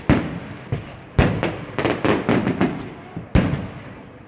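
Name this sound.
fireworks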